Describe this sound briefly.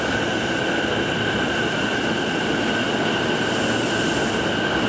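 JR East E233-7000 series electric commuter train arriving at an enclosed station platform and slowing, its wheels and running gear echoing off the platform structure.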